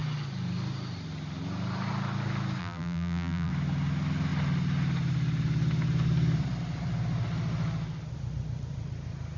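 Subaru Impreza's flat-four engine revving on and off the throttle while the car slides through snow. The note climbs and holds at its loudest in the middle, then drops back about six and a half seconds in.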